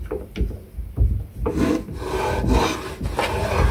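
Stanley No. 55 combination plane: a few light clicks and knocks as the metal plane is handled and set on the board, then, about two seconds in, a long steady stroke of the cutter taking a shaving along a wooden board.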